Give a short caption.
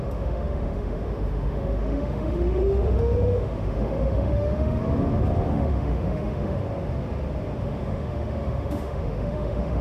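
Cabin sound of a New Flyer Xcelsior XD60 articulated diesel bus under way: a steady low drivetrain drone with a steady hum.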